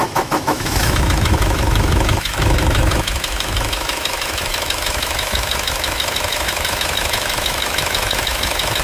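Toyota Hilux 2.5 diesel engine cranked by the starter, catching about half a second in, running a little faster for a couple of seconds, then settling to a steady idle with a regular diesel clatter. The accessory belt, freshly replaced along with its bearing, runs without its earlier scraping noise.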